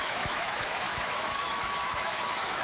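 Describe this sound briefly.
Studio audience applauding steadily, with faint voices over the clapping.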